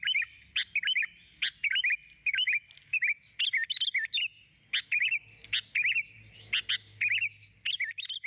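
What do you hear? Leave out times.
Sooty-headed bulbul (kutilang) singing busily.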